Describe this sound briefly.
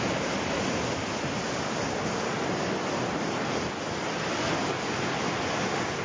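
Ocean surf breaking and washing up a sandy beach, a steady rushing noise that swells and eases as waves break, with wind on the microphone.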